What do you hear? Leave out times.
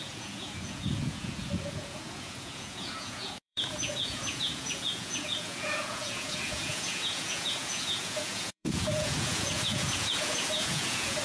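Small birds chirping over and over over a steady outdoor hiss.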